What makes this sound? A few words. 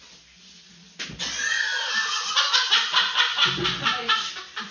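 laughter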